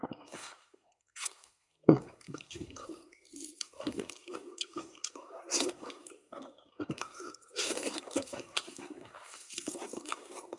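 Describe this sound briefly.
People eating rice and pork curry by hand, heard close up: chewing, wet lip-smacking and crunching with many small clicks.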